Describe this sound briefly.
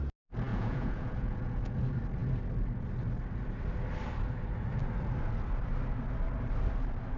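Car cabin noise while driving at highway speed: steady tyre and road noise with a low engine hum.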